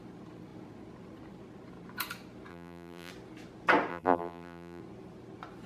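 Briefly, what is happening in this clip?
Scattered light clicks and clinks of a drive sled, screws and a screwdriver being handled.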